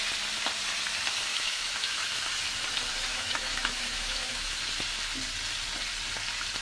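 Pangasius catfish pieces frying in hot oil in a nonstick pan: a steady sizzle with small scattered crackles and pops.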